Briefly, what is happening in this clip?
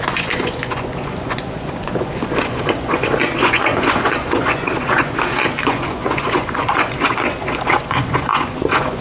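Close-miked eating of a shrimp taco: biting and chewing.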